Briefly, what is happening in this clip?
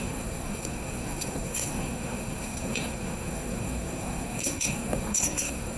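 Metal pliers and spinnerbait wire handled while floral wire is crimped flat: scattered faint, sharp metallic clicks.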